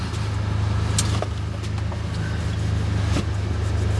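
Car engine idling, a steady low drone heard from inside the cabin, with two short clicks, one about a second in and one near the end.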